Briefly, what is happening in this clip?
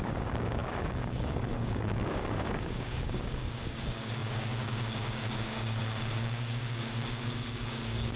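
Multirotor's electric motors and 15x5.5 propellers buzzing steadily, heard from the camera on the craft, with a high motor whine above the prop hum.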